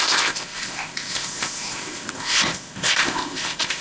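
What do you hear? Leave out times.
Wax paper wrapper of a 1982 Topps baseball card pack being torn open and crinkled.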